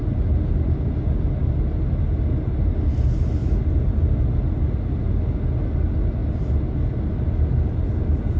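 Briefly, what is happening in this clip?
Car cabin noise while driving on a paved road: a steady low rumble of engine and tyres.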